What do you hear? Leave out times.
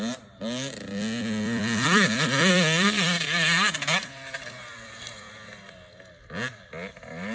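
Motocross dirt bike engine revving up and down again and again as the rider works the throttle over the track.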